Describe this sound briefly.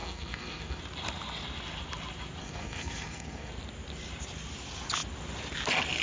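Steady high-pitched drone of an insect chorus.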